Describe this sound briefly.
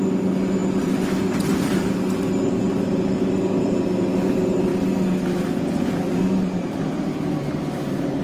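Inside a TTC 2009 Orion VII NG diesel-electric hybrid bus on the move.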